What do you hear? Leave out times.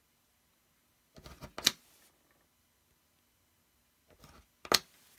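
Japanese screw punch pressed through cardstock.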